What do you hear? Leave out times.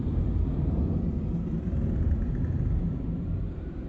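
Storm soundscape played in the ark exhibit.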